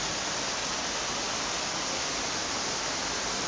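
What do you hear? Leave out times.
Small woodland brook rushing and splashing down a rocky bed: a steady, even hiss of running water.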